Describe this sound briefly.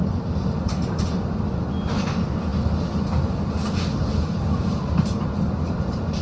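Streetcar heard from inside its cabin: a steady low rumble with scattered sharp clicks and knocks.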